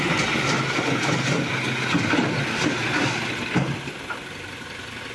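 Dump truck engine running while the hydraulic hoist holds the bed tipped, and a load of sand slides and pours out the back onto the ground. The sound gets quieter from about four seconds in.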